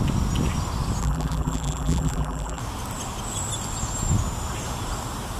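Uneven low rumbling noise on the microphone as the camera is moved. Faint, thin, high-pitched bird calls sound through it in the middle.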